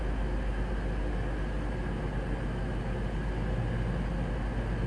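Underfloor diesel engines of a Voyager-type diesel multiple unit running with a steady low hum, growing a little stronger about four seconds in.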